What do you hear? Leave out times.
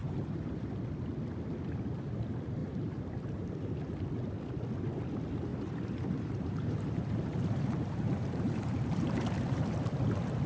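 Steady rush of outdoor swimming-pool water with a low rumble underneath.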